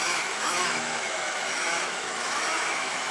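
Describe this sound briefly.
Two-stroke nitro glow engine of a Tamiya TGX 1/8-scale radio-controlled car running, its pitch rising and falling over and over as the car speeds up and slows down.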